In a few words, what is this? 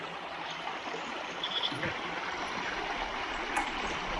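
water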